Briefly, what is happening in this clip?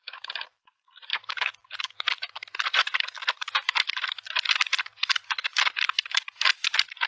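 Rattling and clattering from the shaking of the magnitude 6.8 earthquake, picked up by a security camera's microphone.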